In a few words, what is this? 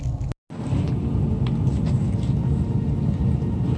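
rumble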